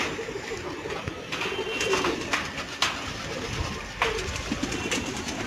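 A flock of domestic pigeons cooing, with a few sharp wing claps as birds take off and land.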